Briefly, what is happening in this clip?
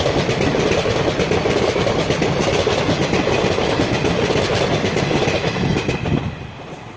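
Indian Railways passenger coaches rolling past close by, wheels clattering on the track.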